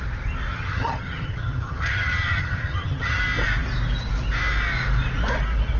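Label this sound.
crow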